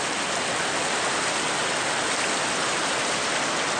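Shallow river water rushing over rock shoals and ledges in small rapids, a steady, even rush with no pauses.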